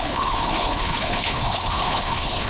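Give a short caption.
Indistinct distant voices over a steady hiss, with scattered light ticks.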